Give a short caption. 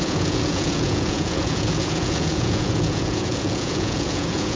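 Toyota Hiace van cabin at highway speed in rain: steady tyre and road noise with a low engine hum and rain on the windscreen.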